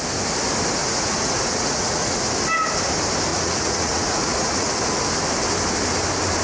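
Steady high-pitched insect chorus in summer vegetation, with one short bird chirp about two and a half seconds in.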